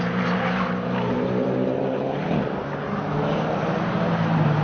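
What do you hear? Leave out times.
Honda cars driving past at speed on a race track, one after another. Their engines rise and fall in pitch as they accelerate, change gear and go by.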